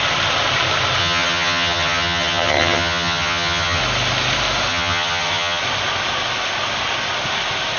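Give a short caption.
Ridge gourd cubes frying in oil in an iron kadai: a steady sizzling hiss with a few small clicks.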